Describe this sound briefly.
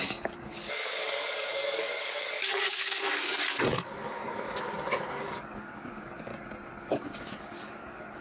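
A string of short household handling sounds.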